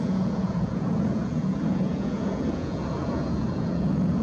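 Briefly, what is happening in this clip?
Twin turbofan engines of an Airbus A330 jetliner climbing out after takeoff, a continuous loud jet rumble that wavers in strength.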